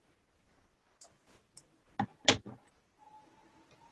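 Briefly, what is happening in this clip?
A few faint scattered clicks and taps.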